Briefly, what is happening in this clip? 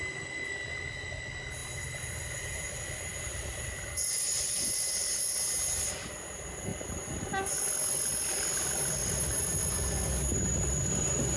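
Two Class 37 diesel locomotives, English Electric V12 engines, passing at full throttle in a heavy thrash. Their horns are sounded in tones on the approach.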